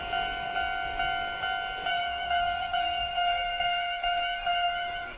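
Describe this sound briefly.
Japanese level-crossing warning bell dinging in a steady repeated pattern while a commuter train runs through the crossing.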